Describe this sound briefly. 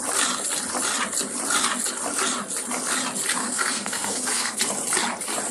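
Gir cow being milked by hand: jets of milk squirting into a metal pot already holding milk, one squirt per squeeze of the teat, in a quick, even rhythm.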